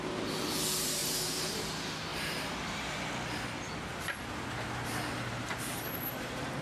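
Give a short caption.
Old Skoda trolleybus pulling away: its electric drive hums with tones that rise slowly in pitch as it speeds up.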